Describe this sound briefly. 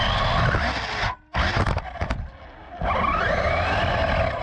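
Radio-controlled race car heard from a camera mounted on it: the motor and drivetrain whine rises in pitch again and again as it accelerates down the straights, over a steady rumble of the wheels and chassis on the track.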